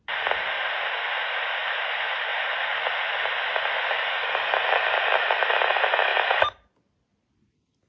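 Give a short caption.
Uniden Bearcat BC125AT scanner's speaker giving a burst of static hiss, the squelch opening as the search stops on a signal.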